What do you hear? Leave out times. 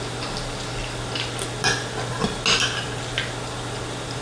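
Metal spoon clinking and scraping against a ceramic bowl as food is scooped up.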